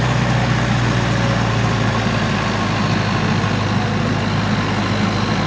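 Proto-class trial truck's engine running steadily at low revs as the truck crawls over a dirt mound, a constant low hum.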